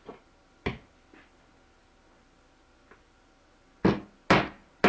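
Hammer driving a nail through a beaver pelt into a 3/4-inch plywood beaver board: a few light taps and one sharper strike, then three hard blows about half a second apart near the end.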